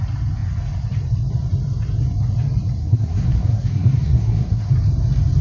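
Steady low rumble of a car driving slowly over a rough street, heard from inside the cabin: tyre and road noise with the engine underneath.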